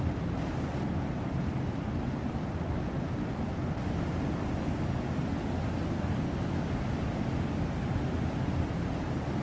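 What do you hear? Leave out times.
Steady rush of a waterfall's water pouring and splashing.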